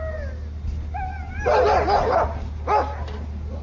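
Tethered sled dog whining and barking as a polar bear closes in: a falling whine at the start, a wavering whine about a second in, then short barks. A steady low hum runs underneath.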